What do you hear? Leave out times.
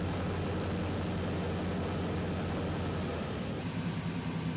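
GM pickup's engine and drivetrain running in gear up on jack stands at about 10 mph, a steady hum from the engine, transmission and spinning driveshaft as the NP241-C transfer case's pump is primed with fresh fluid.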